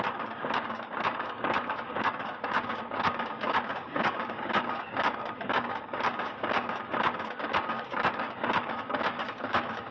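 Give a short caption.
Flywheel-driven mechanical power press running and cutting hex nut blanks from oiled steel bar. Its strokes clank in a rapid, even rhythm over the steady run of the flywheel and drive.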